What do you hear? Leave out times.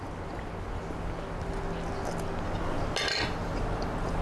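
Close-miked chewing of syrupy baklava.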